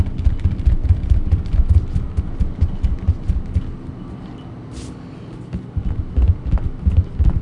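Kneadable eraser rolled and rubbed back and forth under a hand across drawing paper on a board, giving a run of low, irregular thumps and rubbing. It eases off about halfway through and picks up again near the end.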